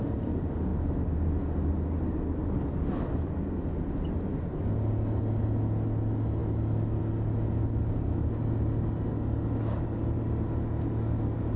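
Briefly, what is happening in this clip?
A steady low rumbling drone.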